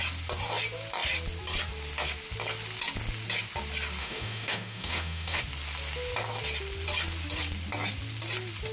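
A perforated metal skimmer scraping and clacking against a metal wok as diced onion and garlic are stirred, with the oil sizzling under them. The clacks come quickly and irregularly over a steady sizzle: onion and garlic being sautéed in oil.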